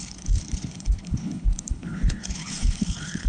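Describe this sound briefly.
Handling noise from a spinning rod and reel while playing a strong fish on a loosened drag.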